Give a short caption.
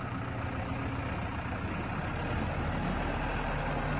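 Bull SD76 backhoe loader's diesel engine idling steadily.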